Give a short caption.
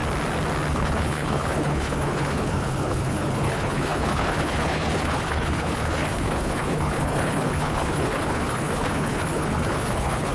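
Yuneec Q500 quadcopter's four electric motors and propellers running in flight, a loud, steady drone with a constant low hum and a rush of air, heard on board the aircraft.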